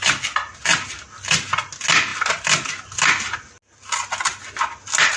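A knife chopping fresh coriander leaves and stems on a plastic cutting board: short, crisp cuts about two to three a second, with a brief pause about three and a half seconds in.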